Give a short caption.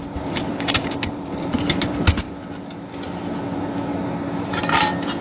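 Metal clicks, taps and rattles of a floppy disk drive's sheet-metal frame and parts being pried at and handled with a screwdriver.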